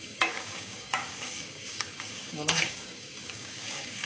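Raw mutton pieces frying in oil in a wok on high heat, a steady sizzle, with a wooden spatula stirring the meat and scraping against the pan four times, the loudest stroke a little after halfway.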